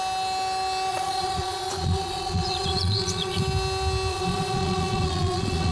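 Hyster R1.4 reach truck's electric hydraulic pump motor whining steadily as the mast lifts the forks, the pitch dipping slightly near the end. A gusty low rumble joins from about a third of the way in.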